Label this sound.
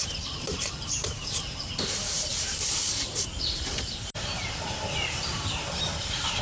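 digging tool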